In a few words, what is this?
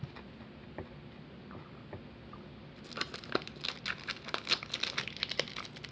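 plastic wrapping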